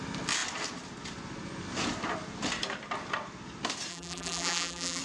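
Caterpillar 336E excavator's sorting grab tearing into a roof: timbers cracking and splintering in a string of irregular sharp cracks.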